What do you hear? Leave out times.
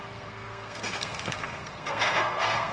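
Hitachi tracked excavator's diesel engine running steadily while its bucket breaks up and drops timber and rubble from a demolished house, giving repeated cracking of wood and clattering crashes.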